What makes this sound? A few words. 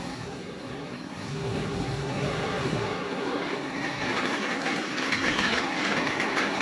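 machinery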